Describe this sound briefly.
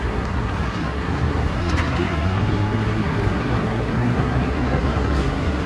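Steady low rumble of city traffic and urban background noise, with a few faint ticks.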